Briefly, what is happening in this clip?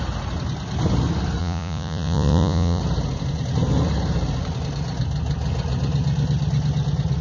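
Air-cooled flat-four engine of a VW Kombi idling steadily, just started after the van had sat unused for a while with its battery charged.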